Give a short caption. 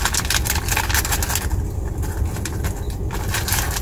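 Close-up eating sounds of crispy fried chicken being chewed and pulled off the bone: rapid small crackles, clicks and tearing throughout.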